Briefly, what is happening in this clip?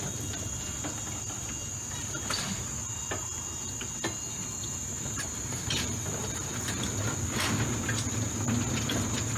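Small 2-foot-gauge electric train, a steeple cab locomotive hauling a gondola and a flatcar, rolling along the track.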